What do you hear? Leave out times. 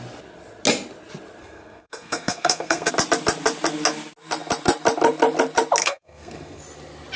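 Knife slicing an onion on a stone countertop.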